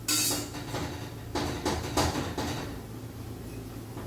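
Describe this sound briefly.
A metal utensil scraping and knocking against a stainless steel pot as ground beef is stirred and pushed aside to free it from the bottom.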